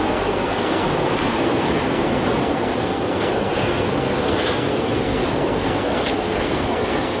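Steady rumbling noise in a glass-walled airport jet bridge, with a few scattered clicks and knocks.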